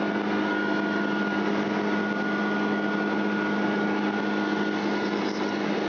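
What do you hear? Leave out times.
Echo PB-580T backpack leaf blower's two-stroke engine running at high throttle while blowing.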